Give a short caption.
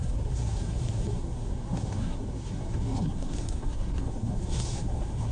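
Vehicle driving slowly up a rough, rocky dirt track, heard from inside the cabin: engine and tyre rumble with frequent knocks and rattles as it jolts over the rocks.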